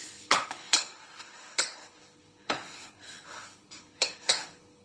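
Ceramic bowls and a metal spoon clinking and knocking on a countertop: about six sharp clinks at irregular intervals.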